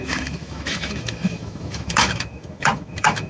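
An adjustable wrench working a brass compression fitting on a solar geyser's copper pipe, being tightened to stop a leak: three sharp metallic clicks in the second half.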